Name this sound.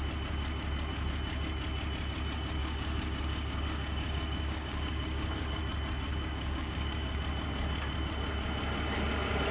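dump truck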